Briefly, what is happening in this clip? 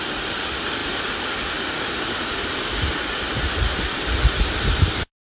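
Steady rushing hiss of a waterfall.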